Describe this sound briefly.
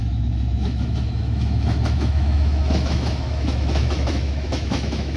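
A diesel-hauled Bangladesh Railway passenger train passing at speed.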